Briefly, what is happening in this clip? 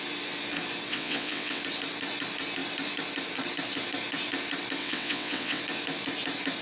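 A flat stick tapping a Rochelle salt crystal held in foil-wrapped alligator clips.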